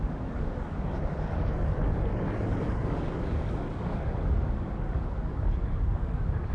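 Steady low rumble of a motor vehicle's engine over outdoor street ambience.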